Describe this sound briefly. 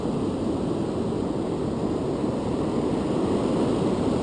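Steady roar of ocean surf on the beach, mixed with wind on the microphone.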